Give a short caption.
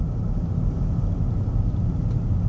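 Car engine and road noise heard from inside the moving car's cabin: a steady low rumble.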